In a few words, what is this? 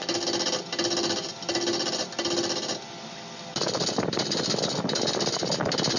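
wood lathe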